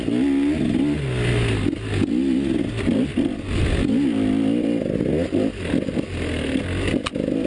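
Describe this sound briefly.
Enduro dirt bike engine rising and falling in pitch over and over as the throttle is worked, with knocks and clatter from the bike going over rough ground.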